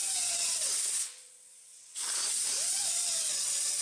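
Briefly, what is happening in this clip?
Handheld cut-off wheel spinning at high speed and cutting a steel rod clamped in a vise, its whine sagging and wavering as it bites, in four runs with short pauses between.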